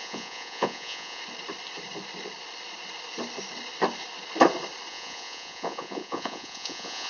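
Pile of wooden boards smouldering, giving scattered sharp crackles and pops, with a quicker run of pops near the end.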